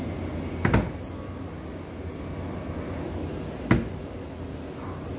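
Wooden drawers on metal ball-bearing slides being pushed shut, knocking closed twice, about half a second in and about three and a half seconds in. A steady low hum runs underneath.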